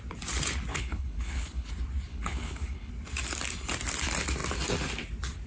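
Irregular rustling and crinkling from handling: a hand brushing over fabric close to the phone's microphone, with a few sharp clicks.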